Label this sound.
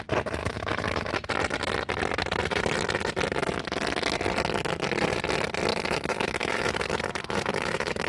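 firecracker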